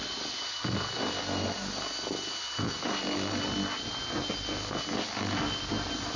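Power drill running steadily with a mixing paddle, churning and splashing wort in a plastic fermenter to aerate it before the yeast is pitched, the motor giving a steady high whine. The drill stops near the end.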